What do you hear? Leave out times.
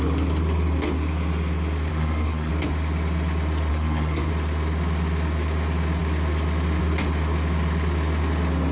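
Diesel engine of a Case 445CT compact track loader running steadily as the machine drives about on gravel.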